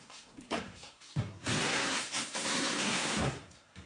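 A freezer being opened and a drawer slid: a couple of knocks and clicks, then a long sliding rush of about two seconds, ending in a thump as it is pushed shut.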